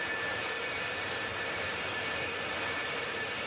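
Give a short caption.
F-4EJ Phantom II jets' J79 turbojet engines running on the ground.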